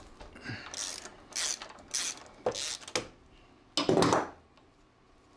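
Socket ratchet clicking in several short bursts as it backs a 13 mm nut off a snowmobile idler wheel bolt, followed about four seconds in by a louder metallic rattle.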